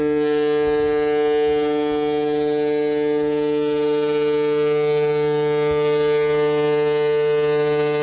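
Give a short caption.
Ship's horn sounding one long, steady, deep blast that holds the same pitch throughout, a farewell salute for the ferry's last voyage.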